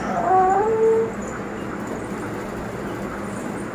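A baby's brief whimpering cry that dies away after about a second, leaving only faint room noise.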